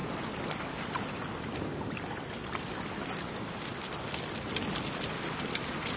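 Wind buffeting the microphone over water slapping against a kayak hull, a steady low rumble. From about halfway through, a scatter of small sharp clicks and splashes joins it.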